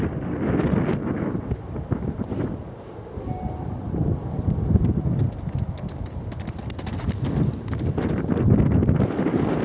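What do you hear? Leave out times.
Hoofbeats of a horse cantering on turf and jumping a bank, with heavy wind buffeting the microphone throughout.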